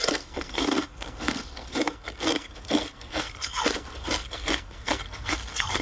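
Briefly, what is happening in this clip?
Biting and chewing frosty carbonated ice: a dense, continuous run of crunches and crackles.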